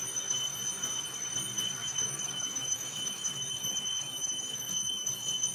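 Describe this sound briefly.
Steady, unbroken high-pitched insect drone, one unchanging tone with overtones above it.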